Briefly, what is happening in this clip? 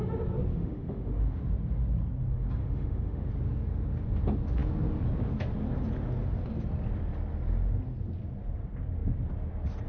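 Heavy diesel engine of a Cat 988 wheel loader revving up and down repeatedly under load while lifting a Cat D9H dozer, with occasional sharp metal clanks.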